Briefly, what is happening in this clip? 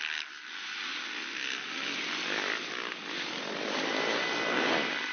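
Several supermoto motorcycles racing past, their engines revving high and rising and falling as they ride over a dirt jump.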